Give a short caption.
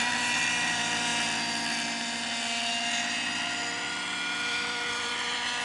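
Raptor 50 nitro RC helicopter in forward flight: its glow engine and rotors give a steady high whine.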